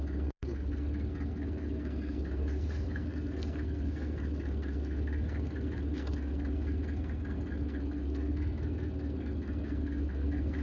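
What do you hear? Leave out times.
Fishing boat's engine running steadily: a constant low drone with a quick, even ticking on top.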